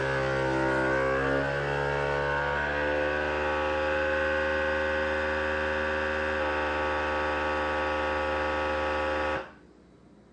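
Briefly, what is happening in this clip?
Bonsenkitchen automatic vacuum sealer's pump running as it draws the air out of a bag of steak.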